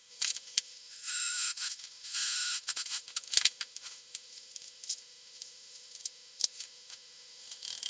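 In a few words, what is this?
drill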